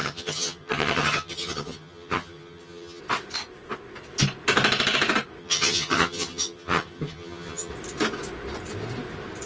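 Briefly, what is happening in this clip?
Hand tools working on a planer thicknesser's metal frame.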